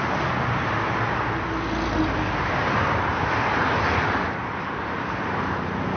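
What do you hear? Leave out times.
Street traffic: cars passing one after another.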